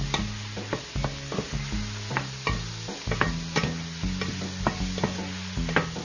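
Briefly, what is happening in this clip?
Mushrooms sizzling in a frying pan of onion, garlic, sun-dried tomato and capers while a spoon or spatula stirs them, with frequent sharp clicks and scrapes of the utensil against the pan.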